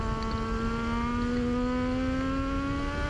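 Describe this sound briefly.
Triumph Daytona 675's three-cylinder engine held at high revs at speed, its pitch drifting gently up and down with a few brief dips and steps as the throttle changes, over constant wind rush.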